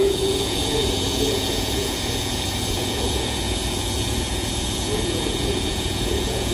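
Steady hissing background noise of a railway yard, with a faint, steady high-pitched tone over it.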